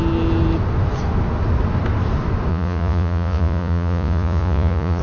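Steady low rumble of vehicle or machinery noise, with a brief steady tone lasting about a second near the start.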